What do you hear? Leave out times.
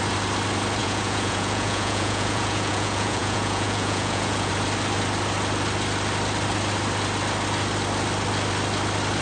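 Plastic grinder driven by an 18 HP diesel engine, running steadily: a constant low hum under a dense, even machine noise, with no change in speed or load.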